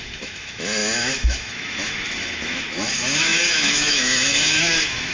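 Dirt bike engine revving up and falling back again and again as the rider works the throttle and gears, with wind rush on the microphone. A single heavy thump comes about one and a half seconds in.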